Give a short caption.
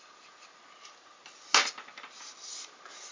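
Paper and card pieces handled on a craft table. Mostly quiet.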